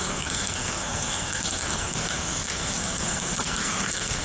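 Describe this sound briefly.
Rainstick standing upright, its filling trickling down inside as a faint, steady patter of many tiny ticks, like light rain.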